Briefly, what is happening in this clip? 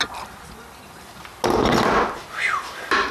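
Three-barrel aluminium hand injector being filled from glass measuring cups of hot liquid plastic.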